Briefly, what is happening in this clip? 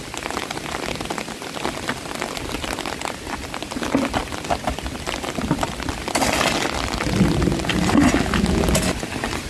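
Dry leaves and soil crackling and rustling as stones and clods are picked up by hand and dropped into a plastic bucket, with a few louder knocks and thuds.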